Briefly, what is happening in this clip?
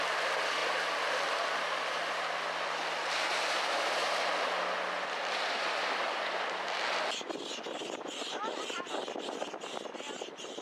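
Motorboat engines on the water with the hiss of spray.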